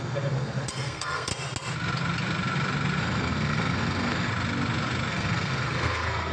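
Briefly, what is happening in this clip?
A steady mechanical hum with background noise.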